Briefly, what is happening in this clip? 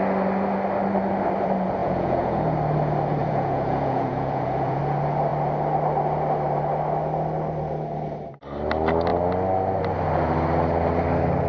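Off-road 4x4 engine revving under load in mud and water, its pitch climbing and falling as the throttle is worked. Two sudden breaks where the sound cuts off and restarts.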